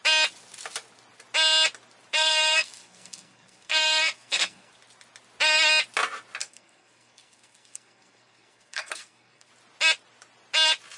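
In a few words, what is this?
desoldering gun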